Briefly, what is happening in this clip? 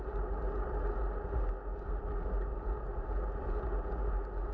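Steady wind and rolling noise on the microphone of a camera riding on a bicycle, strongest in the low rumble.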